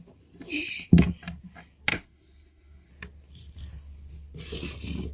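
Plastic Littlest Pet Shop figurines being handled and moved on a tabletop: a few sharp knocks as they are set down or tapped on the table, and two short rubbing scrapes, the second near the end.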